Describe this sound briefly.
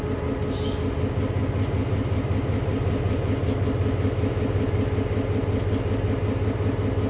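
Short-line freight train moving slowly: a diesel locomotive engine runs steadily while the freight cars roll with scattered light clicks.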